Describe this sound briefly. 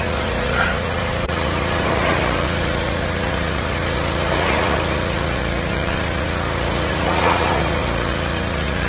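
Pressure washer running: a steady motor hum under the loud hiss of the water jet, the spray swelling now and then.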